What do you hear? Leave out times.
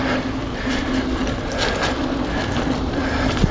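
Mountain bike rolling along a dirt trail: tyre noise, with knocks and rattles from the bike over bumps and wind on the microphone.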